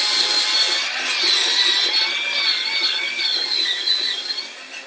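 Electric pencil sharpener grinding a wooden pencil to a point, a steady grinding with a wavering motor whine. It dies down near the end as the pencil finishes sharpening.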